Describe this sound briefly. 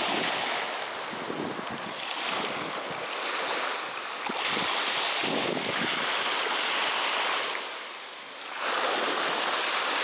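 Surf on a sandy beach.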